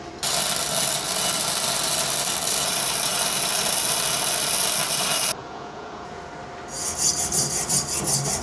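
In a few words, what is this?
MIG welder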